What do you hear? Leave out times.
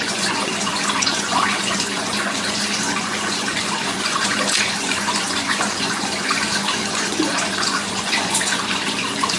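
Steady trickle of running water with a faint hum underneath, broken by a few sharp cracks as a caiman lizard crushes a snail's shell in its jaws.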